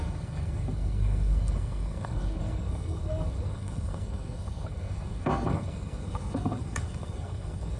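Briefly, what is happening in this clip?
A steel ladle stirring in an aluminium cooking pot, knocking against its side in a string of sharp clanks, some of them ringing briefly.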